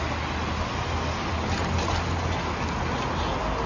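Steady low outdoor rumble, with one sharp click near the end.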